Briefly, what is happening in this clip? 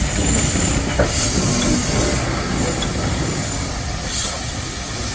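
Steam locomotive hissing steam as it moves slowly away along the track.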